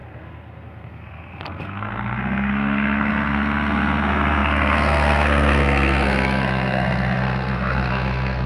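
A de Havilland Tiger Moth biplane's propeller-driven Gipsy Major piston engine flies in low and close. It grows loud about one and a half seconds in, is loudest around the middle, and its pitch dips slightly as it passes.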